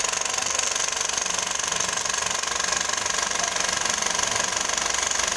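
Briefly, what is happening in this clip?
Cinema film projector running with a steady mechanical noise while its film reels turn.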